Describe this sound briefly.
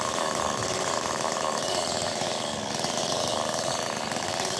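Husqvarna 390 XP two-stroke chainsaw running at a distance while bucking logs, its pitch shifting several times as it works.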